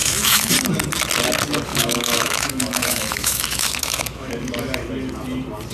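Foil booster-pack wrapper crinkling as a torn Pokémon card pack is opened and the cards are slid out, thick for the first few seconds and then sparser.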